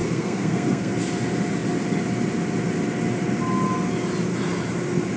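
Automatic tunnel car wash running: a steady rush of water spray and machinery around the car, with a faint steady whine and a short beep-like tone about three and a half seconds in.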